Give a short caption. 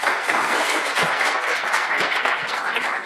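Audience applauding.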